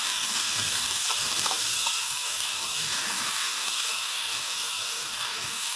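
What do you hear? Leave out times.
Masala-coated pomfret pieces shallow-frying in oil on a low flame.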